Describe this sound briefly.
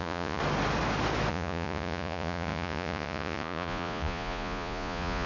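Heavy articulated lorries driving past close by one after another, diesel engines pulling and tyres on the road.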